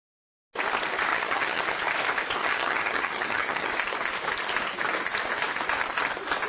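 Audience applauding, steady and loud, starting abruptly about a second in and cutting off sharply at the end.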